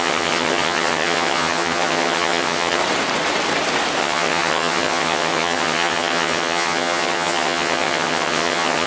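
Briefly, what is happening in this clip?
Heavy rain falling steadily onto a sheet of open water, a dense, even downpour with no let-up.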